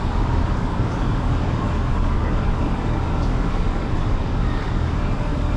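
Steady city background noise: a low, even rumble of traffic and building machinery heard in the open air between buildings.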